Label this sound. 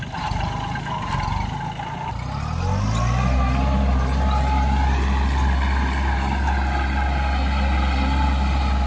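tractor engine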